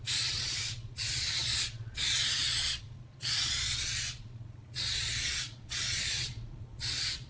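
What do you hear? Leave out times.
Aerosol can of spray shellac hissing in about a dozen short bursts with brief pauses between them, as a finish coat is sprayed onto a wood frame.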